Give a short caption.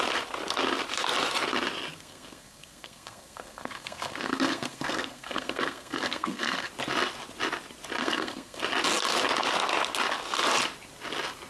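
Crunchy wasabi-coated rice crackers being bitten and chewed, in several bursts of crisp crackling crunches.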